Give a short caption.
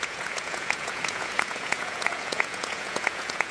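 Audience applauding: a dense, even stream of hand claps that holds steady throughout.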